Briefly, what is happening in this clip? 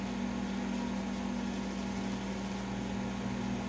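Steady low background hum.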